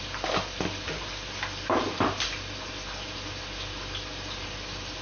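Spice jars being handled over a plastic mixing bowl: a few short clicks and knocks in the first couple of seconds, the loudest about two seconds in, then only a steady low hum and hiss.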